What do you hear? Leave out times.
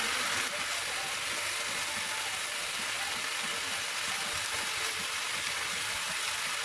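Chicken pieces frying in a pan, a steady sizzle.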